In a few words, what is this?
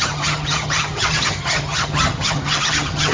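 rubbing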